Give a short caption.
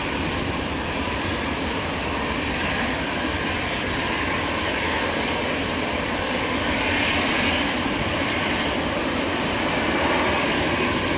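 Jet engines of a taxiing Airbus A320-family airliner.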